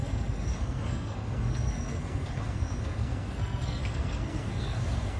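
Street traffic: a steady low engine rumble from motor vehicles, with a few faint high squeaks.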